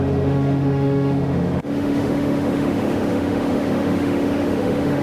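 Engine of a small passenger river boat running steadily, heard from on board. Its note dips briefly and changes pitch about one and a half seconds in.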